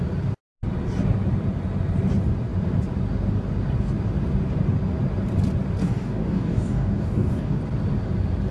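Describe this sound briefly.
Low, steady rumble of a car driving through floodwater, heard from inside the cabin, with scattered light ticks of rain on the windshield.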